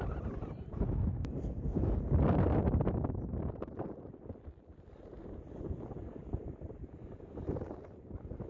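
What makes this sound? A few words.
wind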